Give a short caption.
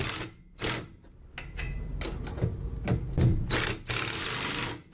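Cordless impact driver with a long socket extension running nuts down onto the bolts of a galvanized steel roof-rack side-rail joint, rattling in several short bursts.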